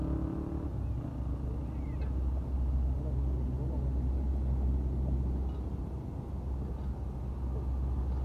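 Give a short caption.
Road traffic: a steady low rumble of heavy vehicles.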